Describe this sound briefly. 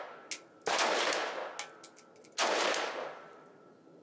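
Norinco MAK-90 semi-automatic 7.62x39mm rifle fired one shot at a time.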